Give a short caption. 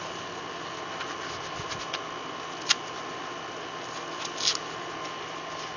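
Scattered light clicks and knocks from tools and metal mower-deck parts being handled.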